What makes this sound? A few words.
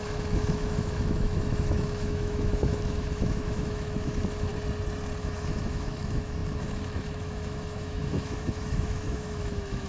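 tomato harvester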